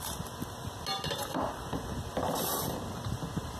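Small ceramic bowl clinking and knocking against a table and dishes as it is handled and set down: a few sharp clinks, the loudest a little before halfway, and a short hiss around three quarters of the way through.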